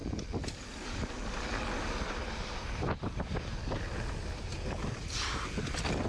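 Wind buffeting the microphone over the rumble and rattle of a mountain bike riding fast down a dirt trail, with a few sharp knocks from bumps.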